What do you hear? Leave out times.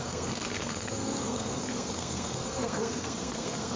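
Honeybees buzzing steadily around an opened hive.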